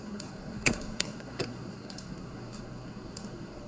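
Light clicks from a computer being worked, over quiet room tone with a faint steady hum: three sharper clicks between about one and one and a half seconds in, then a few fainter ticks.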